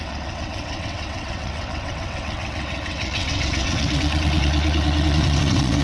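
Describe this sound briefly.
Diesel engine of a Mitsubishi Fuso heavy truck, loaded with logs, pulling up a steep dirt track. It grows louder as it draws near, with a deep, steady engine note.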